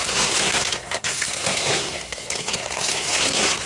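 Paper rustling and crinkling as hands dig through packing paper in a cardboard shipping box, a dense run of small crackles.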